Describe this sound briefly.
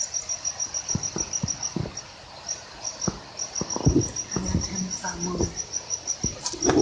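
Cricket chirping.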